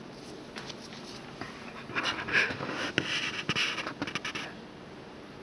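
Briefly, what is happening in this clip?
Heavy metal ship's-wheel fidget spinner spinning on its centre bearing.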